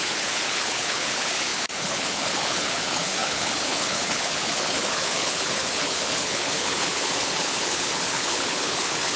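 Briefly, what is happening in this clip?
Steady rushing of a waterfall pouring into a rock pool and a rocky stream, loud and even.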